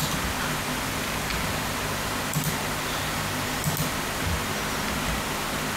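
Computer mouse and keyboard clicks: a handful of sharp, separate clicks a second or two apart, over a faint steady hum.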